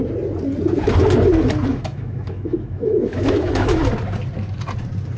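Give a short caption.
Domestic pigeons cooing over and over.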